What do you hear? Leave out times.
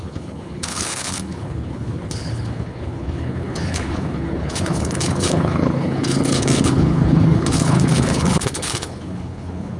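Electric arc welding on a truck's rusty steel body panel.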